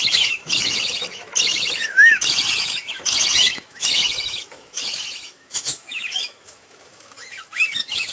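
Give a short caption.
A flock of budgerigars chattering, a continuous stream of scratchy, warbling chirps.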